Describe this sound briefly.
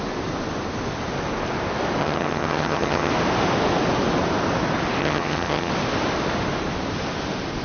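Atlantic Ocean surf breaking and washing up the shore.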